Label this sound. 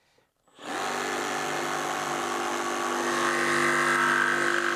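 jigsaw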